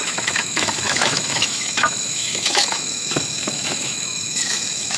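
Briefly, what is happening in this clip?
Dry bamboo and wood pieces knocking together as they are laid on the ground and pushed into a clay oven's firebox.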